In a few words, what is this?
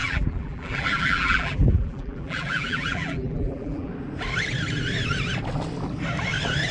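fishing reel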